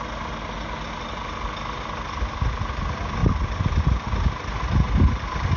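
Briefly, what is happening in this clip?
Scania G410's 13-litre six-cylinder diesel engine idling steadily, with irregular low rumbling on the microphone swelling up a few times.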